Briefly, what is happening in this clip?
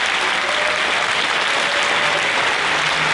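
Large theatre audience applauding steadily, with a few voices rising briefly above the clapping now and then.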